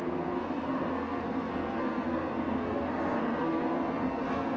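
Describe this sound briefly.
Race cars' engines heard from a distance as a steady, loud drone, with no single car standing out.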